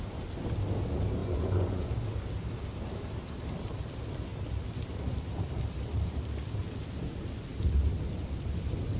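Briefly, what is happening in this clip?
Steady rain hissing, with low rolling rumbles of thunder.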